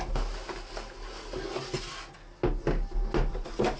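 Cardboard mailer box being handled and opened and a hard plastic case lifted out of it, with cardboard rustling and scraping, then a few sharp knocks in the second half as the case and box are set down on a wooden tabletop.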